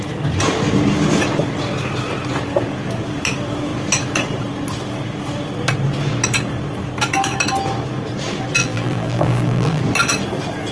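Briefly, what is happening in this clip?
Steel spoon clinking against a bowl as it is moved through curd-soaked vadas: light, irregular clinks.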